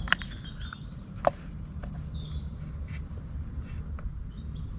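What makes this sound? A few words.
utensils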